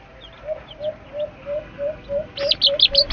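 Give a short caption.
Young chicks peeping.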